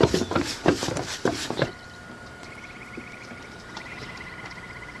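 Footsteps knocking on the planks of a wooden boardwalk at a brisk walk, a few steps a second. They stop suddenly about two seconds in, leaving a quiet marsh background in which a short high trill sounds twice.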